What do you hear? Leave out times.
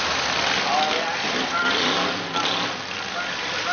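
Demolition derby cars running and revving as they ram each other, with a few sharp crashes of metal on metal, over a steady din of crowd voices.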